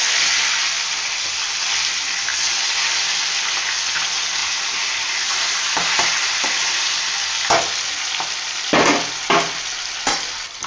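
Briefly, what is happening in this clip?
Katla fish steaks sizzling in hot mustard oil in a metal wok, a steady frying hiss.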